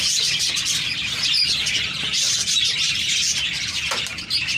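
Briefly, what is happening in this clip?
Many small birds chirping at once, a dense unbroken chatter, with a few light knocks and rustles from cables and plastic wrap being handled.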